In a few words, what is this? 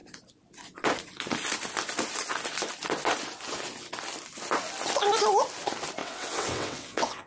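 plastic wrapping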